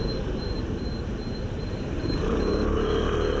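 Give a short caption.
A vehicle's engine running while riding, with road noise.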